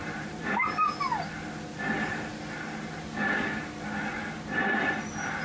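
A dog whining: one high, arching whine about half a second in, with fainter whimpers later, over a steady background hum.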